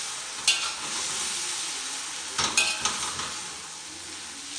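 Shredded sukuma wiki (collard greens) and tomatoes sizzling in a hot metal wok while being stirred with a metal slotted spoon, which clinks and scrapes against the pan about a second in and again around the three-second mark.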